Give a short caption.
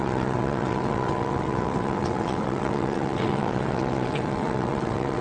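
Engine of a small wooden motorboat running steadily as the boat motors past, a constant drone with several steady tones and faint scattered ticks.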